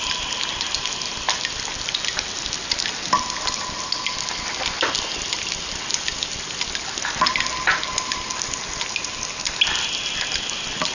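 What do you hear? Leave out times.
Cave ambience recording: water dripping at irregular intervals, some drips ringing briefly in the cavern, over a faint steady hiss.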